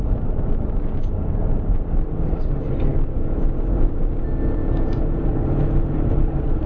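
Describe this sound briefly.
Steady low rumble of road and engine noise inside a moving car's cabin.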